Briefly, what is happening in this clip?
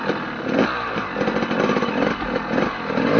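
Snowbike engines, dirt bikes fitted with snow track kits, revving in repeated throttle blips that rise and fall in pitch.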